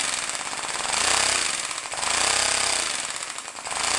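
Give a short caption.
Compressed air engine running fast and steady.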